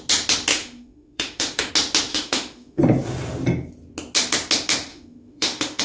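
Wooden spatula paddling the sides of a soft hand-pinched clay pot to shape it: quick dull slaps about five a second, in runs with short pauses. A scuffing noise of about a second near the middle as the pot is handled.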